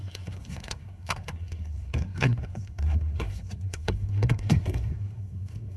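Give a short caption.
Car stereo wiring being handled: plastic harness connectors and loose wires rattling and clicking, with scattered sharp clicks and knocks over a steady low hum.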